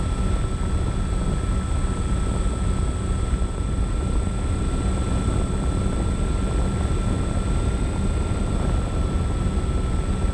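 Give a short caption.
MyTwinDream FPV plane's twin electric motors and propellers whining at a steady cruising throttle, heard from the onboard GoPro under a heavy rumble of wind on its microphone. The motor pitch holds almost level throughout.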